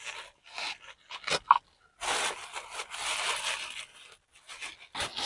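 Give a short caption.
Plastic bag crinkling and crab-leg shells cracking as seafood boil is handled and eaten, with some chewing.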